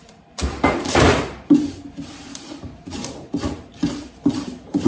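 A spoon scraping leftover fondant paste out of a pot, a run of scrapes and knocks about two a second, the loudest about a second in.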